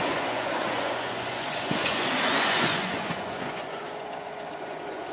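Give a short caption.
Off-road 4x4 SUV engine running as it drives slowly down a snowy track.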